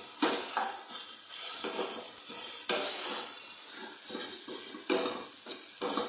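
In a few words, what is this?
food sizzling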